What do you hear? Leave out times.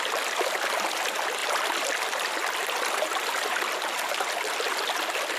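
Shallow stream flowing and babbling over rocks, a steady rush of water with small splashes and trickles.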